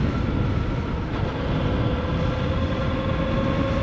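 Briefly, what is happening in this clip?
Motorcycle engine running at a steady riding speed, heard from the bike itself, mixed with wind and road noise.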